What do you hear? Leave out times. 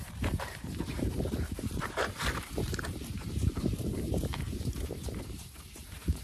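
A cloth and a foam pad rubbing over car paint by hand: irregular, soft swishing strokes.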